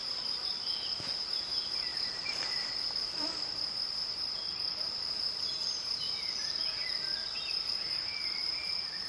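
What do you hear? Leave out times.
Crickets singing: a continuous, steady high-pitched trill without a break, with faint short bird chirps scattered through it.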